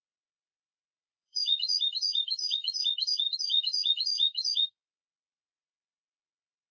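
A European goldfinch singing one fast run of about a dozen repeated high two-note chirps, some three seconds long, starting about one and a half seconds in.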